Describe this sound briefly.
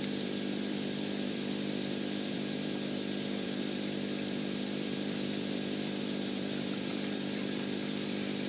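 Night ambience.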